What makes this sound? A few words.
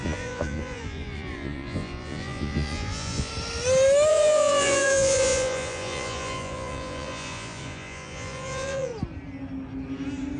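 RC jet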